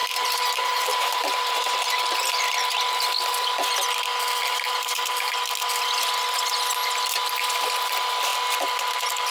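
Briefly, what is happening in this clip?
Plastic drink bottles and cans being loaded by hand into a vending machine's spiral coil shelves: quick, irregular clicking and clattering of plastic and metal against the wire spirals.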